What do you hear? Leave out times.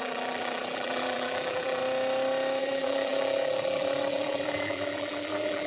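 Volkswagen Passat B5.5's 4.0-litre 72° W8 engine, breathing through an aftermarket exhaust, running on a chassis dyno.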